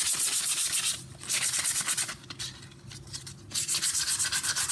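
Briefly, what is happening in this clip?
Hand sanding a new wooden axe handle with sandpaper on a block.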